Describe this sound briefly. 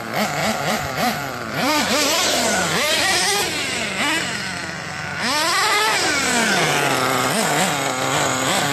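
Small nitro (glow-fuel) two-stroke engine of an RC monster truck running, alternating between a steady idle and repeated revs whose pitch climbs and falls.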